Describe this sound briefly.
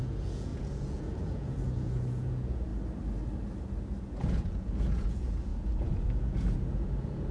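A car driving along, with a steady engine and road rumble whose low note shifts up and down a little.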